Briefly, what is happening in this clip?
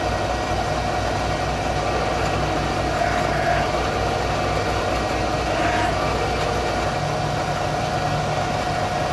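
Bridgeport CNC milling machine running, its spindle turning a cutter into a magnesium carburettor adapter plate: a steady whine over a low hum, with a few brief louder swells.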